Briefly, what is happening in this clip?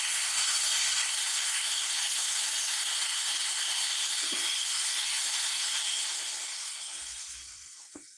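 Slow-speed dental handpiece running a size 1 Gates Glidden drill, a steady high whirring hiss, as it bores gutta-percha out of a tooth's root canal to prepare a post space.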